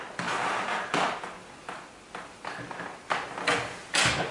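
A series of irregular knocks and bumps, about seven in all, the loudest near the end, like objects being handled and set down.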